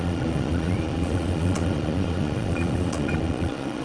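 A low, steady hum with a few faint, short high beeps and ticks over it.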